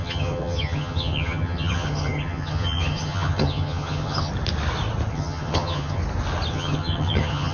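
Badminton rackets striking a shuttlecock during a rally, a few sharp taps about a second apart, over birds chirping and a steady low background rumble.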